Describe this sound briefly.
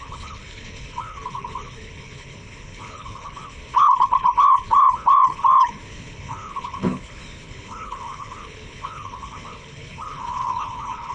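Zebra doves (perkutut) cooing in short repeated phrases.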